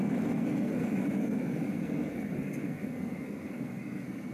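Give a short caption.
Boeing 737-800's CFM56 turbofan engines in reverse thrust during the landing rollout, heard from inside the cabin.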